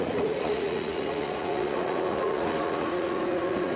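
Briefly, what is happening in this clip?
381-series train cars rolling slowly past with their wheels squealing on the rail.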